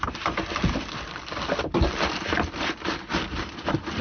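A plastic-bagged bundle of folded jeans being pushed into a paperboard Priority Mail flat rate envelope: irregular crinkling and rustling of plastic against paperboard, with a few sharper scrapes about halfway through.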